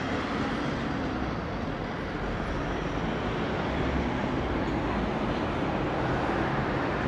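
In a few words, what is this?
traffic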